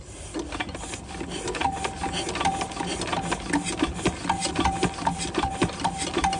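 Single-cylinder stationary diesel water-pump engine being hand-cranked to start, turning over with a regular clacking beat of about two strokes a second, each stroke carrying a short ringing note.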